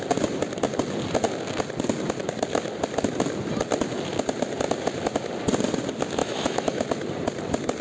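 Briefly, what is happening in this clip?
Aerial fireworks display.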